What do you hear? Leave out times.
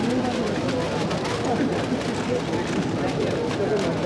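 Indistinct chatter of many overlapping voices at steady strength, with frequent faint clicks running through it.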